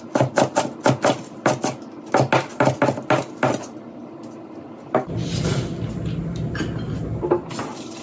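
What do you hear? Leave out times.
Chef's knife chopping fresh herbs on a plastic cutting mat over a tiled counter.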